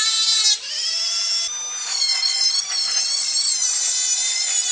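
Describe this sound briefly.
Dremel rotary tool spinning a diamond cutoff wheel through a carbon-fibre bracket.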